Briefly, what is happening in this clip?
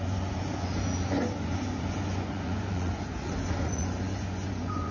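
Heavy diesel earthmoving machines, a Cat excavator and a wheel loader, running steadily.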